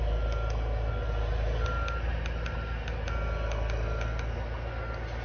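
Vehicle reversing beeper: short single-pitch beeps repeating evenly, a bit under two a second, over a low engine rumble.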